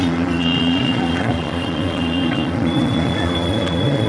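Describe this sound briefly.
Tracked hydraulic excavator's diesel engine running steadily while it digs, with a high steady whine over the engine.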